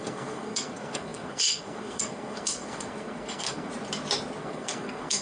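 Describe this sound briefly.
Metal parts and hand tools clinking and tapping on a steel workbench while an industrial vibrator is being taken apart.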